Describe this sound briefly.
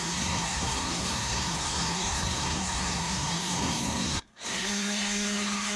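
Bench belt sander running steadily with a wooden mallet head held against the belt.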